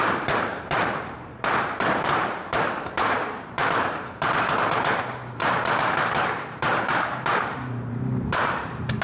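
Firecrackers going off in a long, irregular string: dozens of sharp bangs, about three a second, each with a short echo. The run cuts off suddenly at the very end.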